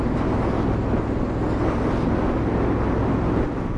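Honda Africa Twin CRF1100L's parallel-twin engine running steadily on the move, under a continuous rushing hiss.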